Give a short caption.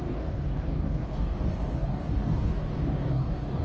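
Steady road noise of a car cruising on a multi-lane toll road, heard from inside the cabin: a low, even rumble of tyres and engine.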